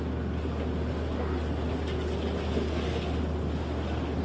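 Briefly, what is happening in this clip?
Steady low drone of a boat's engine running, with wind noise on the microphone.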